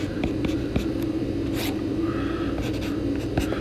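Stylus writing on a tablet: quiet scratches and small ticks from the pen strokes, over a faint steady hum.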